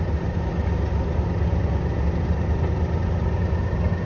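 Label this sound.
diesel locomotive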